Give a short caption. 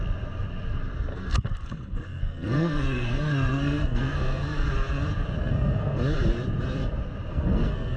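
Yamaha motocross bike's engine, recorded close up from the bike, revving up and down again and again as it is ridden hard.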